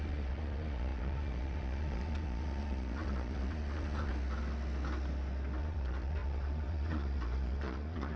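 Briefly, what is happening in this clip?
Diesel engine of a JCB JS130 tracked excavator running with a steady low drone while the machine moves off across the field.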